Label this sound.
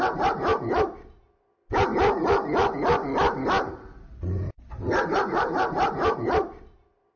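dog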